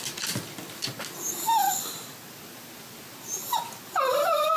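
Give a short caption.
Shiba Inu whining with a chew stick in its mouth, fretting over where to hide the treat: short high whimpers that drop in pitch.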